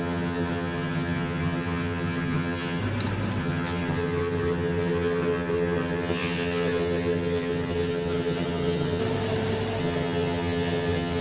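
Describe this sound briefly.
Drum coffee roaster running: a steady motor and fan hum with beans tumbling in the drum.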